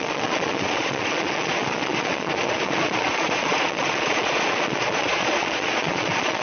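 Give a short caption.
Steady rain falling on dense jungle foliage and a waterlogged dirt path: a constant hiss made up of countless fine drop impacts.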